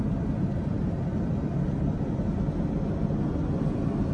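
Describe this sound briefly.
Airbus A330neo in flight: the steady low cabin roar of airflow and engines, heard inside the aircraft.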